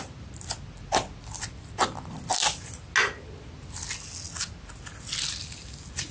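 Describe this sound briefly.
Thin plastic casing of a pineapple squishy toy being torn open: irregular sharp crackles and tearing, loudest in a few bursts, with quieter rustling and squishing in between.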